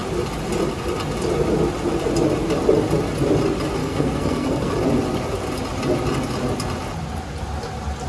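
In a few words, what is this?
rain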